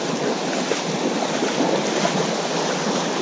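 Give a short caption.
Shallow creek water rushing steadily over a gravel riffle, with occasional splashes from boots wading through it.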